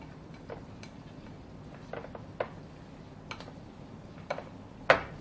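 Chopsticks clicking against a ceramic bowl while mixing noodles into their sauce: faint, irregular taps, with a louder one about five seconds in.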